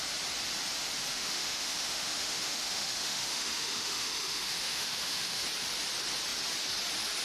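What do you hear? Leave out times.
Steady rushing of Elephant Falls, a tiered waterfall in spate.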